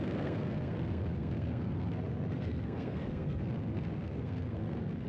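Sustained rumbling roar of battle noise, a dense continuous din of explosions and gunfire blended together with no single shot standing out; it eases slightly near the end.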